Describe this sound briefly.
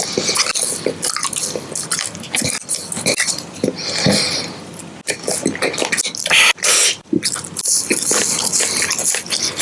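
Close-miked chewing and biting of a sugar-coated jelly candy on a lollipop stick, with wet mouth clicks and smacks throughout.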